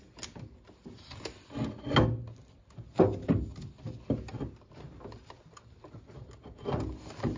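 Irregular light knocks, clunks and scraping as a combi boiler's plate heat exchanger is wiggled and worked free of the pipework and housing inside the boiler, with louder clunks about one and a half, two and a half and six and a half seconds in.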